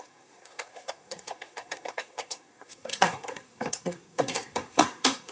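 Hand screwdriver turning a screw through a small metal bracket into the underside of a chest of drawers' top panel: a quick run of small clicks and creaks, growing louder and more uneven about halfway through as the screw tightens.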